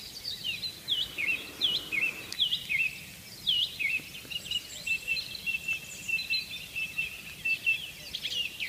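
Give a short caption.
Morning chorus of many small birds chirping and singing at once, a continuous overlapping stream of short high calls.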